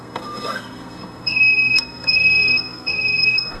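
Melitta XT4 coffee machine beeping three times in a row, each beep a steady high tone of about half a second. The beeps are the machine's prompt to go on with the milk-system cleaning program.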